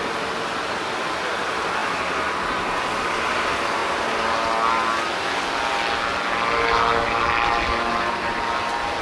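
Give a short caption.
MTO Sport autogyro's engine and pusher propeller droning in flight.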